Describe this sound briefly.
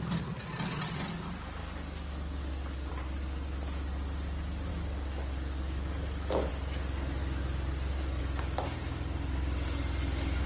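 An old Jeep CJ's engine running loud and uneven as the Jeep is driven.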